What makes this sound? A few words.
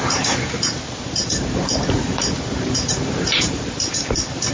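robotic toy fish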